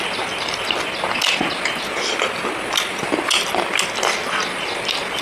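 Close-up eating sounds of a chicken-wing curry meal: chewing and biting, heard as a run of irregular short clicks.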